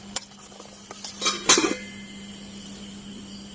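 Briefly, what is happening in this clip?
Stainless steel cookware clinking: a couple of sharp clinks.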